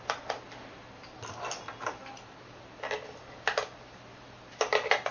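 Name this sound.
battery compartment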